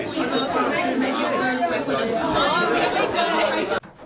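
A room full of teenagers chattering, many voices talking over each other, stopping suddenly at the end.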